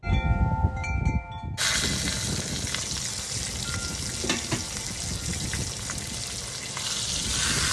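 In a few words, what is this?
frying steak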